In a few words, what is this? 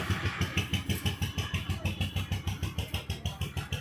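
motorcycle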